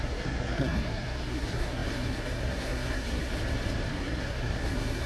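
Steady low hum of an idling car, heard from inside the cabin.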